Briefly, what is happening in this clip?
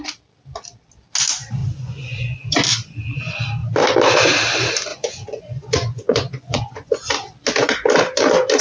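Screwdriver and fingers working screws out of an ASUS X553M laptop's bottom case: irregular clicks, taps and scrapes on the case.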